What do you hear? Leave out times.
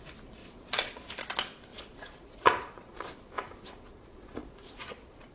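A tarot deck shuffled by hand, with cards dealt out onto the table: a run of quick card snaps and soft slaps.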